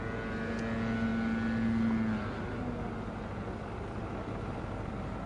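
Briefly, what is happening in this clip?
Engine and propeller of a radio-controlled scale model P-51D Mustang in flight, a steady droning note.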